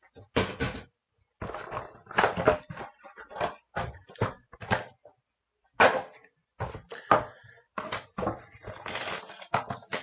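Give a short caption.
Cardboard trading-card boxes being handled and set down on a table: irregular knocks and rustles, a few at a time, separated by short pauses.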